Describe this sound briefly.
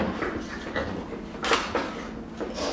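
Scuffling and handling noises of a small puppy being picked up and played with on a rug, in irregular short rustles and knocks.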